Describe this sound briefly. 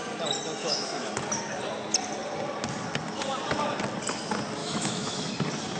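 Basketball game play in a large sports hall: the ball bouncing on the court, brief high squeaks and indistinct players' voices calling out, all with hall echo.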